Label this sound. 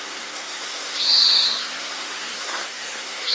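greenfinch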